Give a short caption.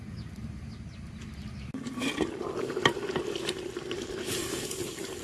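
Wooden ladle stirring and scraping mutton curry in a steaming clay handi, with sizzling.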